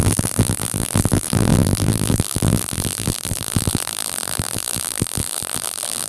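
MIG welding arc from a MultiPro MIG/MMA/TIG 160 multi-process welder, crackling densely and steadily as the wire feeds, then cutting off abruptly near the end.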